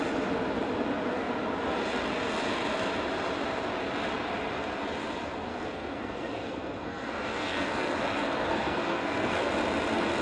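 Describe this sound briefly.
Harrier jump jet hovering, its jet engine giving a loud, steady noise that swells and eases a little.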